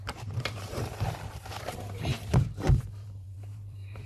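Knocks and rustling from a phone or camera being handled and set against a table, with two louder thumps close together a little before the end, over a steady low hum.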